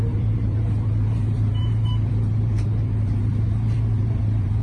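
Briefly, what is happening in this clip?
Cabin drone of a Scania K230UB city bus's diesel engine and ZF automatic gearbox, holding one steady pitch while the bus cruises, with road noise underneath.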